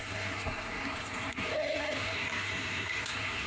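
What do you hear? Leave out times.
Beaten egg with sliced onions frying in hot oil in an iron kadai: a steady sizzling hiss with scattered small crackles.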